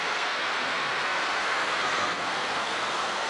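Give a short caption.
Fast-flowing river rushing steadily, a continuous even roar with no separate events.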